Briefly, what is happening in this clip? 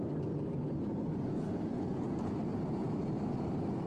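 Airbus A350-900 cabin noise while taxiing: a steady low rumble of its Rolls-Royce Trent XWB engines at low thrust and the airframe rolling, heard from inside at a window seat, with a faint steady high whine above it.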